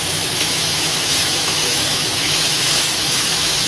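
Shredded cabbage, capsicum, carrot and peas sizzling steadily in a little hot oil in a wok as a spatula stirs them.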